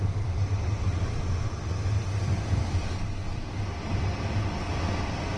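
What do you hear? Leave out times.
EuroCity passenger train running at speed, heard from inside the coach: a steady rumble of wheels on the rails over a low hum.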